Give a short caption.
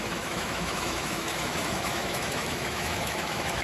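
O gauge three-rail model trains running on metal track: a steady, dense whir and rattle of electric locomotive motors and wheels.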